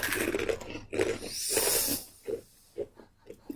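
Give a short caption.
Several people biting into and crunching hard baked cheddar cheese crisps.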